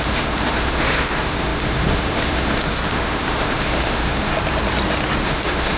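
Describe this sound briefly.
Outdoor ambience: a steady low hiss with scattered small sharp clicks and a few faint high chirps.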